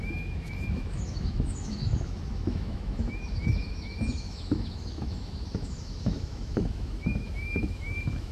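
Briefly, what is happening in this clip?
Songbirds calling.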